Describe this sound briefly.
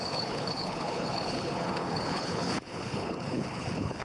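Steady road noise inside a moving car.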